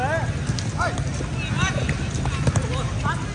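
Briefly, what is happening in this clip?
Footballers shouting and calling to each other during play, in scattered short bursts, over a steady low rumble.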